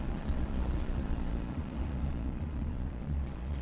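Steady low rumble of engine and road noise inside the cab of a moving crew-cab work truck.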